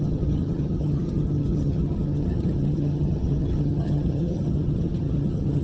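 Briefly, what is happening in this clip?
Steady low roar inside the cabin of an Airbus A320 in its climb after takeoff: engine and airflow noise.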